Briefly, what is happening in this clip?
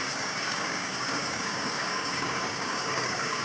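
Steady rushing of hot-spring water running into the bath, an even unbroken noise with no pauses.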